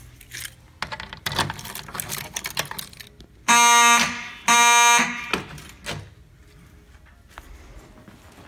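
Wall-mounted fire alarm horn sounding two loud, buzzy blasts about a second apart, during a test of a fire alarm system's signals.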